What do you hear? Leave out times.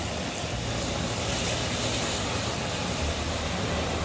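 Steady rush of wind and sea surf, with wind buffeting the microphone in uneven low rumbles.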